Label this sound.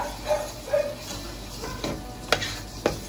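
stirring pot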